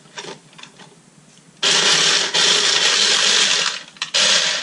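Automatic playing card shuffler running: its two small geared motors drive the rollers that flick the cards from both trays into the centre with a dense, steady whirring riffle, lasting about two seconds from one and a half seconds in, then a second shorter burst near the end. Before it, a few light clicks of cards being set in the trays.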